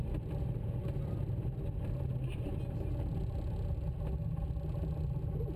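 Small propeller plane's piston engine running steadily at low power, as heard inside the cockpit.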